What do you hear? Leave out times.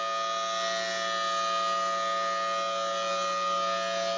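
Federal Signal Thunderbolt 1003 rotating outdoor warning siren sounding its steady Alert tone, loud and held at one pitch while the horn turns.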